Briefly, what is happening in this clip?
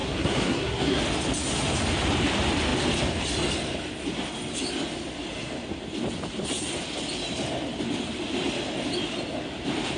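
A freight train of autorack cars rolling past close by: a steady heavy rumble of steel wheels on rail, with scattered clicks and knocks.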